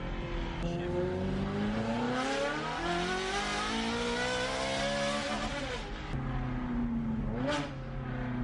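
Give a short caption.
Ferrari F430's V8 with a straight-piped exhaust, heard from inside the cabin while the car accelerates hard.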